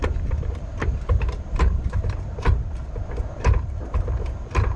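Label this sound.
floor jack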